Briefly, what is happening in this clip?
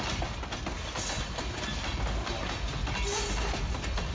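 Freight train of rock hopper cars rolling steadily past close by: a continuous low rumble with wheels clattering over the rail joints, and now and then a brief high-pitched flare.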